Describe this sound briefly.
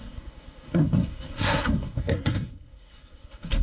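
Irregular knocks and thumps of wooden boards being handled and bumped against the wall framing inside a van's cargo area, over a low rumble of handling noise.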